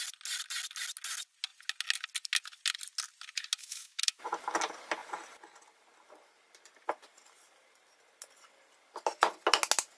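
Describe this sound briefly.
Workshop handling noise: a metal dowelling jig and quick clamps clicking and rattling as they are fitted onto a pine board, with a few louder knocks. Later, light rubbing and knocks as doweled pine boards are handled and pushed together into a mitre joint.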